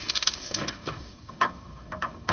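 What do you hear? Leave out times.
Hand tools and metal parts clicking and rattling against a furnace gas valve and its fittings as it is worked on.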